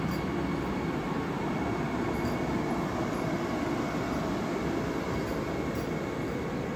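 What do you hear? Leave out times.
Vande Bharat Express electric train running past at speed.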